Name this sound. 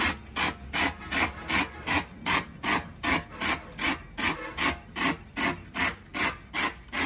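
hand tool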